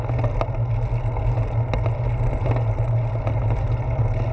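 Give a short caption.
Steady low rumble of wind and road vibration on a bicycle's handlebar-mounted GoPro Hero 4 while riding, with faint ticks and rattles.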